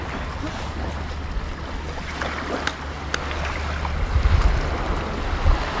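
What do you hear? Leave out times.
Wind buffeting the microphone, a steady low rumble that swells in gusts, over an even outdoor wash of sea and wind.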